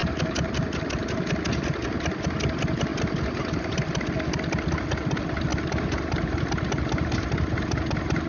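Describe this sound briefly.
Vintage stationary engines running steadily with a rapid, even beat.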